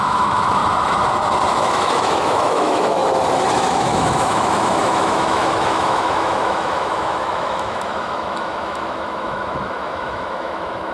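Czech 'Hydra' diesel-hydraulic railcar passing close by. Its engine and running noise swell to a peak about one and a half to three and a half seconds in, drop in pitch as it goes past, then slowly fade as it pulls away. A steady high tone runs underneath.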